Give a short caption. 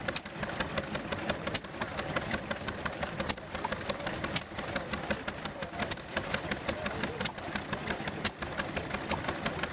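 Small vertical stationary engine of a vintage lighting set, running steadily and turning its dynamo with a fast, even clatter.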